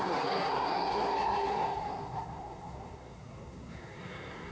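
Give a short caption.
A man breathing deeply and audibly through his mouth while stretching.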